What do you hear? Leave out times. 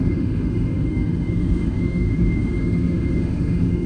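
Jet airliner engines at takeoff power, heard from inside the cabin: steady, loud low engine noise with a few held tones.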